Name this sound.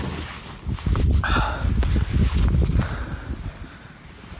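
snow crunching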